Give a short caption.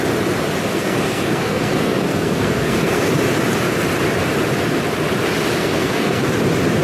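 Sea surf breaking and washing over a rocky, pebbly shore.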